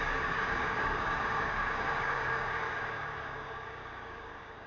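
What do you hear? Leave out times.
Bajaj Dominar 250's single-cylinder engine at full-throttle acceleration from a standstill, after a brief idle and a sharp click.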